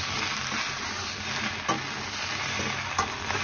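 Cabbage Manchurian balls with onion and capsicum sizzling in a pan on high flame as they are stirred with a spatula, with a couple of sharp clicks of the spatula against the pan.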